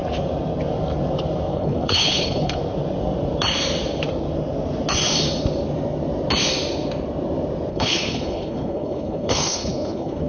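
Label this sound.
hammer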